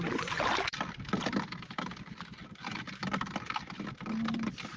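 Irregular light clicks and knocks of fishing gear being handled in a small boat.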